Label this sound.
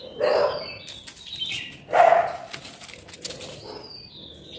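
cat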